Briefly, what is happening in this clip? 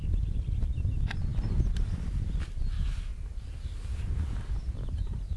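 Wind buffeting the microphone in a loud, low, uneven rumble, with faint high bird chirps over it.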